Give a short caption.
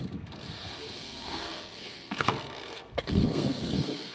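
BMX bike riding a concrete skatepark bowl: tyres rolling on the concrete with a low rumble and several sharp knocks of the wheels and frame hitting the coping and landing. Wind on the microphone.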